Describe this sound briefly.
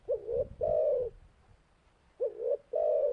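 Spotted dove (tekukur) cooing over and over.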